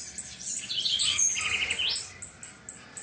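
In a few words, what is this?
bird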